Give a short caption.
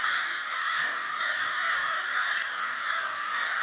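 A large flock of crows cawing, many calls overlapping without a break.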